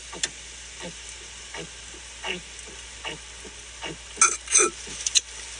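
A person gulping down an energy drink shotgunned from a can: a steady run of swallows, about one every two-thirds of a second, with the liquid fizzing and gurgling. The gulps grow louder near the end.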